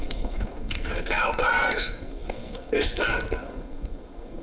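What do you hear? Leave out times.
Close-miked chewing and mouth smacking of soft shrimp and lobster ravioli in tomato sauce, with many small wet clicks and smacks.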